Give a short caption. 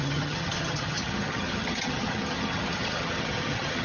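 Scattered small clicks and taps of seafood shells and a spoon being handled while eating, over a steady low hum.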